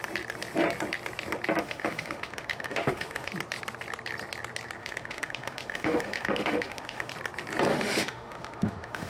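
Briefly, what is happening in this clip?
Cloth rag rubbing over a sanded steel computer-case drive cage on newspaper, a dense crackly rustling and scrubbing, with several sharp knocks and rattles as the metal parts are handled and set down on the table.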